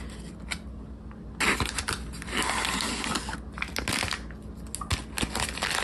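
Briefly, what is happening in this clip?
Thin plastic film and a plastic tray of dango being peeled open and handled.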